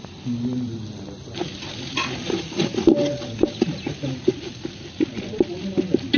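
Onion-tomato masala with spice powders frying and sizzling in a metal pot while a wooden spatula stirs and scrapes it, knocking against the pot many times, once sharply about two and a half seconds in.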